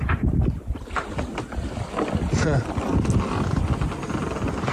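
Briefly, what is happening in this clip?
Sailboat rocking on a slow swell in near calm: irregular knocks and creaks from the boat and its sail shaking, over a low, uneven rumble.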